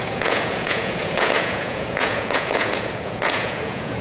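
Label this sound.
siren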